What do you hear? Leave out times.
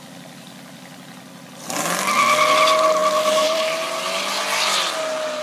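Ford Lightning and supercharged Chevy Avalanche pickup engines running steadily on the line.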